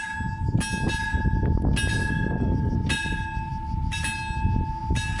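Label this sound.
level-crossing bell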